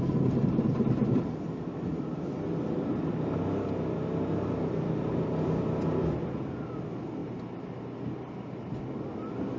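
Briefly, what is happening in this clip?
Pickup truck engine heard from inside the cab, running under load and revving up and down as the truck pushes snow with its plow.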